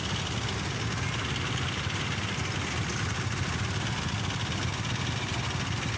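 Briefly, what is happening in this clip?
Vehicle engines idling steadily in stopped street traffic.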